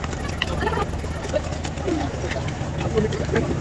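Busy railway platform ambience: many passengers' voices mixed with short chirping calls, over a steady low hum.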